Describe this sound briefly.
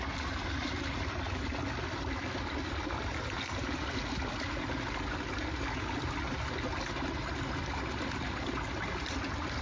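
Steady trickle of water running into a garden fish pond, with a few sharp clicks scattered through it.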